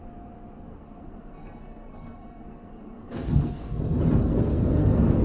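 Keihan 2200 series electric train pulling out of a station stop: two short beeps about one and a half seconds in, then a sudden loud hiss over a low rumble as the train sets off, the hiss cutting off abruptly near the end.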